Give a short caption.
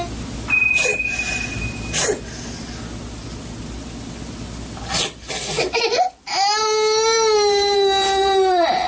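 A toddler crying and fussing as she is being put to bed.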